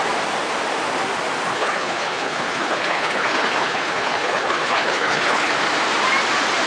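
Mountain river rushing through boulder rapids: a steady, loud rush of white water.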